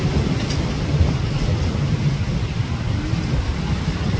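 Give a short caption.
Surf breaking and washing up a sandy beach, with wind buffeting the microphone in a steady low rumble.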